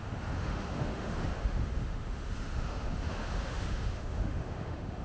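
Small waves breaking and washing up over a sandy beach, one surge of wash swelling about three and a half seconds in, with strong wind buffeting the microphone as a low rumble.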